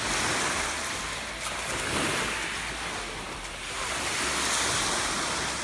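Sea surf washing onto the beach, a steady rush that swells and eases, with wind rumbling on the microphone.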